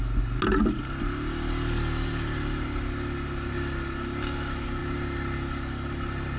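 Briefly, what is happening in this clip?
ATV engine running steadily at low trail speed, with sharp knocks and clatters as the machine bounces along the rough trail.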